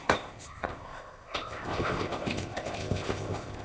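Several gun dogs scrabbling and jostling on a barn floor: a busy patter of paws and claws that starts about one and a half seconds in, after a couple of sharp knocks.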